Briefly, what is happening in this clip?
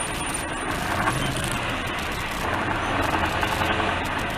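Steady engine and road noise of a moving vehicle, heard from inside its cab while it drives on, with no sharp impacts.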